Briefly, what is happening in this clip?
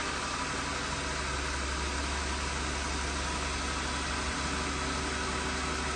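The 3.6-litre Pentastar V6 of a Jeep Grand Cherokee idling steadily with an even hum.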